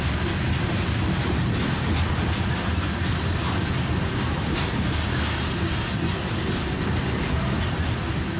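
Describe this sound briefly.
Loaded covered hopper cars of a freight grain train rolling past: a steady rumble of steel wheels on the rails.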